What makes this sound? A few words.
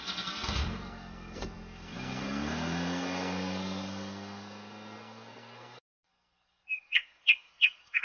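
car horn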